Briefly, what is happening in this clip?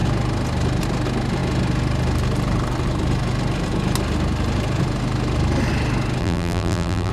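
Evinrude 40 outboard motor idling steadily, with a few faint clicks over it.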